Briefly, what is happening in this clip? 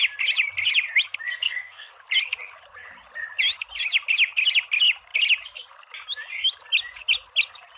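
White-rumped shama singing in quick phrases: buzzy trills, fast runs of repeated notes ('tembakan') and short rising whistles, over a steady background hiss.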